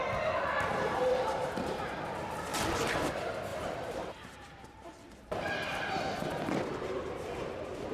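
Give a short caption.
Children's voices shouting and calling out during a game of football on a hard court.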